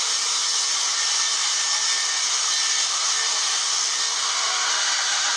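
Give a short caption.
Large vertical band saw mill cutting lengthwise through a log: a steady, loud hiss of the blade in the wood over the running saw.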